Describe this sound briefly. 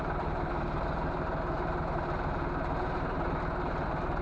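Engine of a small green John Deere vehicle running steadily at low speed, heard close up from on board as it rolls along the trail.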